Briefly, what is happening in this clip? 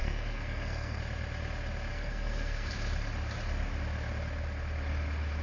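Volvo compact crawler excavator's diesel engine running steadily at a low hum while the machine works its arm and bucket and slews.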